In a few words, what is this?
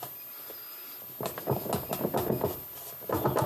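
washing machine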